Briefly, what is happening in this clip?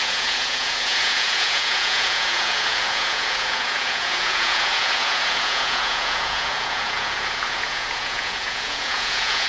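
Ghevar batter frying in deep, very hot desi ghee as it is poured in a thin stream: a steady, fairly loud hissing sizzle of foaming ghee that swells slightly a few times.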